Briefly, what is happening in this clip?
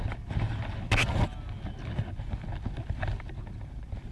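Steady low rumble aboard a small fishing boat, with scattered clicks and knocks as fishing line is handled over the side.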